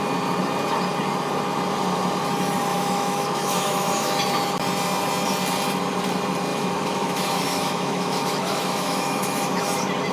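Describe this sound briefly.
Woodworking machinery running steadily, with a constant hum made of several steady tones.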